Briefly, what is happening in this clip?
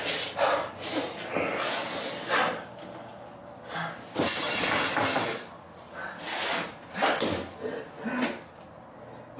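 Irregular clatter and knocks of objects being handled.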